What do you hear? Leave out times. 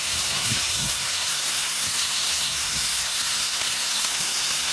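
Saucy stir-fried octopus sizzling steadily on a hot steel griddle over a wood-fired stove.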